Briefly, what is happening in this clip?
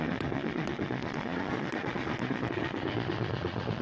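AC double-decker express train running at speed, heard from the open coach doorway: a steady loud rush of wheel rumble and wind.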